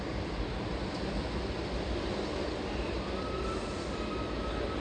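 Loud, steady rumble of a subway train at an underground station platform. A faint high whine comes in about three and a half seconds in, with a short hiss near four seconds.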